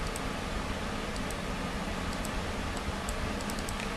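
Light computer mouse clicks, several scattered and a few in quick succession near the end, over a steady low hum and hiss from the computer and the microphone.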